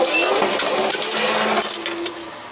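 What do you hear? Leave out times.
A 14.4-volt cordless drill running in short start-stop bursts, its motor whining as it bores pilot holes in pine. After a pause come scattered light clicks.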